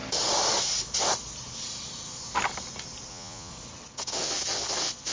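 Compressed-air paint spray gun hissing in a few separate passes, short ones at first and then a longer spell near the end, misting light coats of clear coat.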